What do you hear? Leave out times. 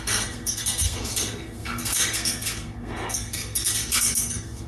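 African grey parrot's beak clicking and tapping against stainless steel cage bars and a water bottle, in scattered short clicks with a few sharper, louder ones.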